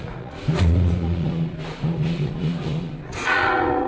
Ci Hui Temple, Banqiao - Temple festivals
Inside the temple drums and bells, Traditional Festivals, Mazu (goddess), Binaural recordings, Zoom H6+ Soundman OKM II